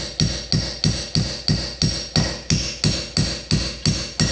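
Ball-peen hammer tapping on the metal handle of a bearing and seal driver, a steady run of light taps about three a second, each with a short metallic ring. The taps are driving a thin metal trim bushing into the outboard's bracket.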